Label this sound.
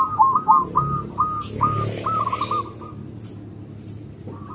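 dove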